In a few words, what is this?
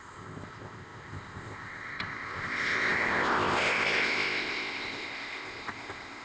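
noise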